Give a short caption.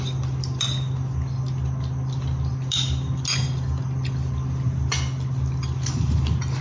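Metal spoon clinking and scraping against a ceramic bowl as dip is scooped, in scattered sharp clicks.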